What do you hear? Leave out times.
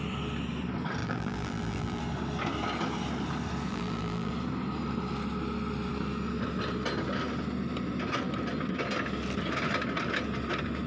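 Tata Hitachi EX200LC crawler excavator's diesel engine running steadily under digging load, with scattered knocks and scrapes as the bucket works through the soil.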